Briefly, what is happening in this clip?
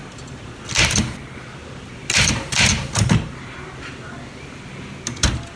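1964 Olympia De Luxe manual portable typewriter being typed on slowly and unevenly.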